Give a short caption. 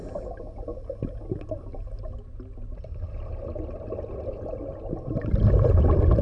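Scuba exhalations through a regulator heard underwater.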